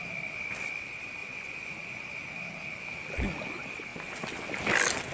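A snakehead breaks the surface of a reedy canal with a short, sharp splash near the end. Before it there is a steady high-pitched whine over a faint hiss.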